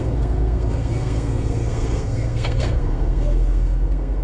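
Double-decker city bus running, a steady low engine and road rumble that deepens about three seconds in, with a few brief knocks just before.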